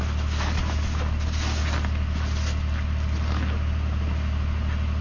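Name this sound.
truck engine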